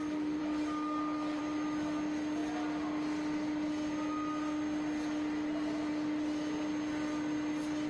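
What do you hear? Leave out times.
CNC router spindle running at 18,000 RPM, its steady hum at the spindle's rotation pitch, over the dense noise of an Onsrud 52-624 router bit cutting Precision Board PBLT-15 high-density urethane board at 360 inches per minute.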